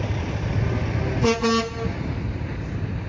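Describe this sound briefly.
Truck engines running steadily.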